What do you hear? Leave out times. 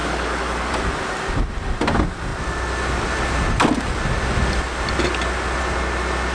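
Storm wind blowing steadily and still fairly strong.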